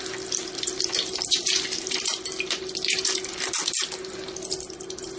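Lemon half being juiced with a wooden reamer over a glass bowl: irregular wet, crackly squeezing sounds and juice dripping into the beaten egg, dying down about four seconds in. A faint steady hum lies underneath.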